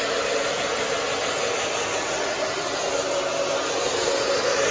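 Drybar hand-held hair dryer running steadily, a constant rush of air with a hum under it, blowing on a dog's coat to dry it after a bath.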